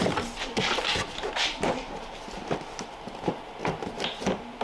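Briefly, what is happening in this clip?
Irregular clicks, knocks and rubbing of a Ski-Doo snowmobile's plastic side panel being pulled and pried at by hand to free it from its clips.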